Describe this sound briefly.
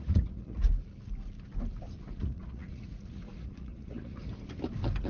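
Wind buffeting the microphone and water around a small fishing boat, with scattered knocks on the boat and a steady low hum.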